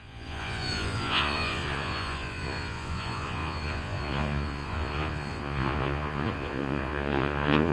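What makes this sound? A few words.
missile launch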